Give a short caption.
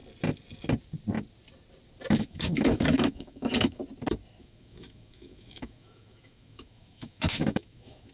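A steel plane blade and small metal tools handled against a beech plane body, clicking, tapping and scraping.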